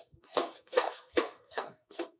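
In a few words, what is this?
spoon stirring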